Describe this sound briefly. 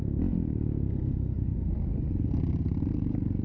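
Honda 450 motocross bike's single-cylinder four-stroke engine under hard racing use.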